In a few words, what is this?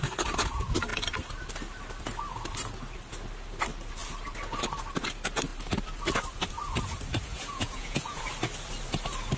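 knocking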